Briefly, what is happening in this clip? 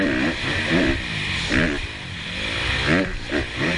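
Kawasaki KX450F four-stroke single-cylinder motocross engine revving hard, its pitch rising and dropping over and over as the throttle opens and shuts, with brief drops in level when it is shut off. Heard from a helmet-mounted camera.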